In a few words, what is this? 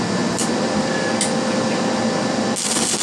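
welder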